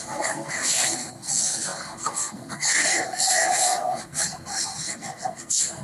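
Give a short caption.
Stylus tip scratching and rubbing on a pen tablet in a string of short, irregular strokes, as notes are erased and a digit is written. It is faint.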